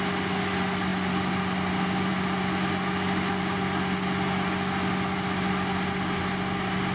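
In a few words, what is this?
construction machinery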